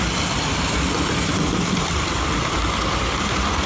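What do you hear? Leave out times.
Hornby OO gauge Class 91 model locomotive running on the layout's track, hauling coaches.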